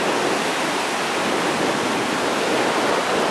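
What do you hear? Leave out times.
Heavy surf breaking and churning over a rocky shore: a continuous rush of white water.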